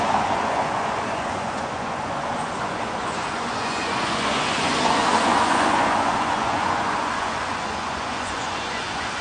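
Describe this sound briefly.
Street traffic.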